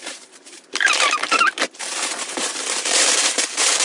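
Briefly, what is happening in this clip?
Tissue paper crinkling and rustling as it is handled and tucked into a paper gift bag.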